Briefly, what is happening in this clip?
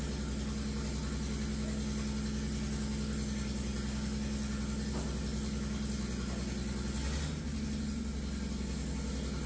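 Vintage hot-rod race car's flathead engine idling steadily, its idle speed shifting up and down several times as it is adjusted at the carburetor.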